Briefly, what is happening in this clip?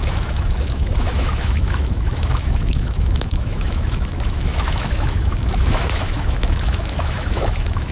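Fire crackling, with irregular sharp pops scattered through it and a couple of louder ones, over a steady rush of running, pouring water.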